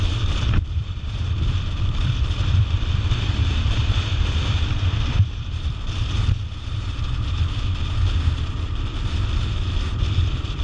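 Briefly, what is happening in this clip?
Wind rushing over the camera microphone on a moving motorcycle at road speed, with engine and tyre noise underneath.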